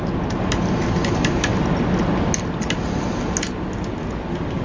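Light, irregular clicks and ticks from new capacitor leads and wiring being handled and fitted inside a tube tester's chassis, over a steady low hum.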